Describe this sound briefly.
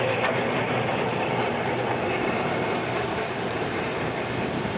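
Vintage electric tram passing close by: a steady low hum with rolling wheel and track noise.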